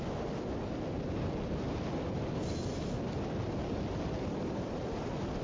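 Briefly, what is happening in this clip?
Steady, loud wind rush on a wing-mounted camera's microphone from the airflow of a tandem hang glider in flight, just after launch.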